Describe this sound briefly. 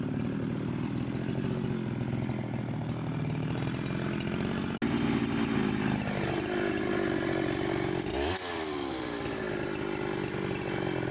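Chainsaw running and cutting wood, its engine pitch wavering up and down under load.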